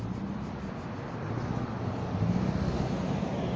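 Road traffic: a steady engine hum and tyre noise that grows gradually louder as a vehicle draws nearer.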